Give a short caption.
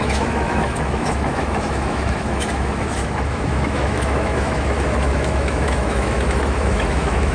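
Heavy diesel earthmoving machinery running steadily: a deep engine rumble with scattered clanks and clicks over it.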